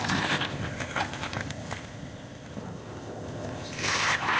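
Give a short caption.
A car tyre rolling over and crushing objects on concrete.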